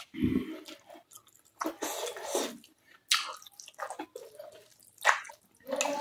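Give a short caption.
A person chewing a mouthful of mutton, rice and squash leaves eaten by hand: irregular short smacks and chews with brief silent gaps between them.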